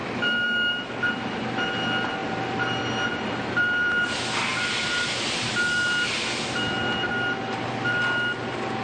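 Forklift reverse alarm beeping steadily, a little more than once a second, over a low machine hum. A loud hiss comes in about four seconds in and lasts a couple of seconds.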